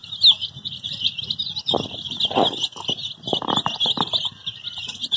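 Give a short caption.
A flock of baby chicks peeping continuously, many short high-pitched peeps overlapping, with a few brief knocks now and then.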